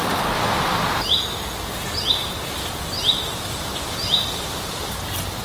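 A small songbird calling four times, evenly about a second apart, each a short high note that sweeps down. A single sharp knock at the very start, over faint woodland background.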